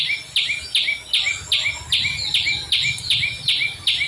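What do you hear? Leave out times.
Birdsong.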